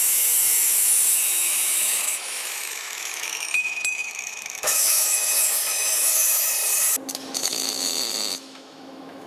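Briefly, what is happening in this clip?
Metal-shop fabrication noise.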